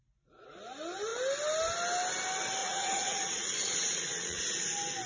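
Brigii M1 handheld vacuum's motor, run in blow mode to inflate an inflatable float through its valve: it spins up with a rising whine about half a second in, runs steadily, and begins winding down with a falling whine near the end.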